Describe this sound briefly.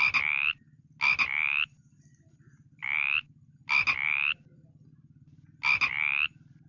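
A frog calling: about fifteen short, rising croaks, some starting with a sharp click and several coming in quick pairs, at irregular intervals. A low, steady buzz runs underneath.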